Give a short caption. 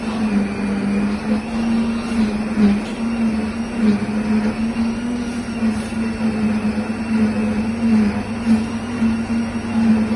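Cooking blender's motor running steadily under load with its jar full of liquid: an even, low hum that wavers slightly in pitch.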